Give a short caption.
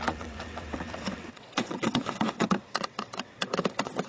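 Screwdriver undoing the screws that hold a car's plastic wheel-arch liner and bumper, with a run of sharp clicks, knocks and small rattles.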